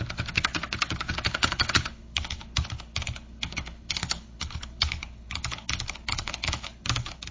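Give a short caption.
Typing on a Fnatic miniStreak TKL mechanical keyboard with Cherry MX Silent Red switches and ABS keycaps: a fast, steady run of soft, quiet keystrokes, the switches' rubber dampers muting the bottom-out and return, with a few brief pauses.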